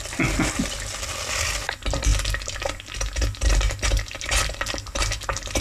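Thick minced-beef and tomato chilli simmering in a pot, the sauce bubbling and popping irregularly, the pops coming thicker from about one and a half seconds in.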